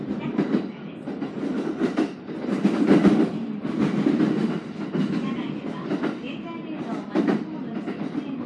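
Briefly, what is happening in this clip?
JR East E217 series electric train running, heard from the cab at the coupling between two units. A steady low rumble carries irregular clattering knocks and rattles from the wheels and the coupled cars.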